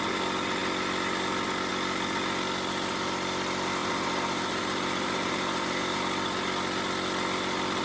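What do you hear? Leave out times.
Air compressor running steadily, its motor and pump building tank pressure as the gauge climbs toward the pressure switch's 8.5 bar cut-out. It runs on without cutting out.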